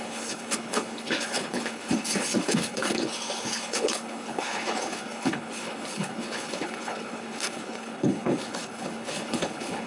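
Scattered light clicks and knocks from handling a Columbia GP-17 record player's wooden case as its lid is taken off, with sharper knocks about three and a half seconds in and a pair about eight seconds in. A faint steady hum runs beneath.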